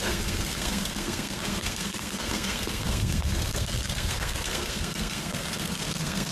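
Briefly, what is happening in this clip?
Footsteps on a trail: irregular sharp ticks and crunches.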